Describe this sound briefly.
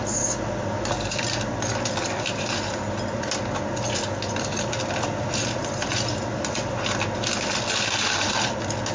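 A metal spoon clinking and scraping against a ceramic bowl and plastic tub as frozen black jelly cubes are scooped into the bowl.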